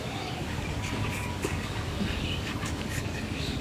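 Soft scrapes and clicks of raw green mango skin being peeled on a boti blade, with faint bird chirps in the background.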